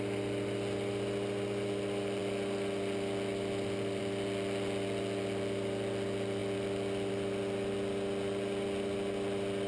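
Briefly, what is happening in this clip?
Powered parachute's pusher engine and propeller running steadily in level flight. It holds one even pitch with no change in power.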